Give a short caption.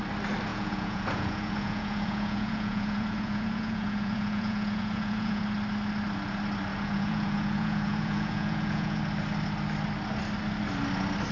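SkyTrak telehandler's diesel engine running steadily with a constant hum while it lifts a roof truss, still running after repeatedly stalling.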